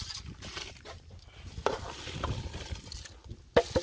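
A hand stirring and scooping raw rice in a metal bowl, a soft rustle of grains. Near the end comes a quick run of sharp, ringing metal clinks as the rice is scraped out of the bowl into the cooking pot.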